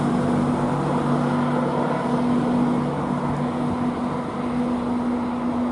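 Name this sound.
train engine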